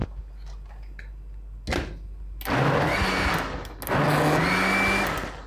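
Electric countertop blender pulsed in short runs to mix mango pulp with cream: after a few light clicks of the jar and lid being handled, the motor whirs up three times from about halfway through, each run about a second long.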